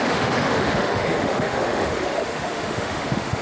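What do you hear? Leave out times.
Steady rush of Dynjandi waterfall's falling water, with wind buffeting the microphone as a low flutter.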